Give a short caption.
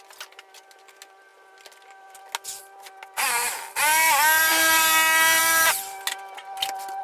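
Handheld power shear cutting sheet steel.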